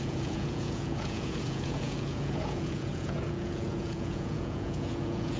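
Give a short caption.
20 hp Billy Goat leaf loader running steadily, its engine and fan droning on one note, with leaves rushing up the suction hose in a constant roar of air.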